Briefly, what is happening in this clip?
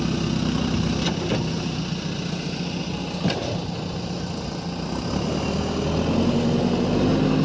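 JCB 3DX backhoe loader's diesel engine running under load, its note rising and falling repeatedly as the machine is revved and driven.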